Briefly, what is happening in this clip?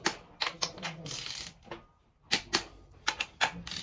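Ratchet and torque wrench clicking in irregular runs of sharp clicks with short pauses, with metal clinks of the socket on the bolts, as cylinder head bolts are tightened to torque in stages (stage two, 80 Nm).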